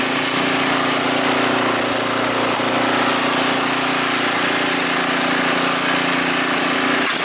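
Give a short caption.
Simplicity SS822EX single-stage snowblower running steadily, its Briggs & Stratton four-stroke OHV engine holding an even pitch as the auger throws powder snow out of the chute.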